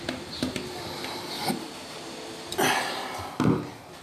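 Light clicks of a screwdriver on the screws and metal chassis of a VCR's tape mechanism, then a rustle and a single thump about three and a half seconds in.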